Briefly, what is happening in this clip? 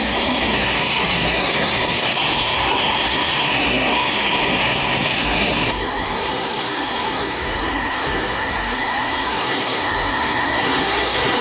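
Hand-held hair dryer blowing steadily, a rushing airflow with a faint motor whine.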